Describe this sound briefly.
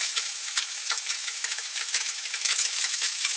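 Diced Spam sizzling hard in a hot frying pan, starting abruptly as it is tipped in. The frying goes on as kimchi and rice are added and stir-fried with a spatula, with light scrapes in the pan.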